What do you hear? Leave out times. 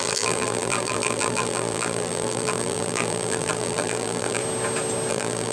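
Computer keyboard keys clicking as the cursor is stepped through text in a screen editor.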